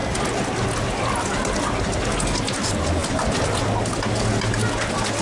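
Wire balloon whisk stirring thick cake batter in a bowl, its wires giving faint, irregular clicks against the bowl's side about every half second.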